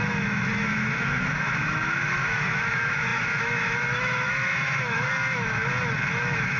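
Non-wing dirt-track race car's engine at racing speed, heard from on board over heavy wind and track noise. The engine note climbs steadily about one and a half seconds in, then dips and wavers a few times near the end as the car comes off and back on the throttle into a turn.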